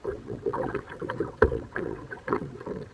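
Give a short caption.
Kayak paddling: the paddle blades dip and splash in the water in an irregular run of small splashes, with a few louder low thumps now and then.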